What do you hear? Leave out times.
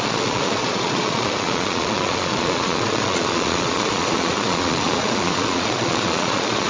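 Steady rushing of flowing water, unchanging throughout.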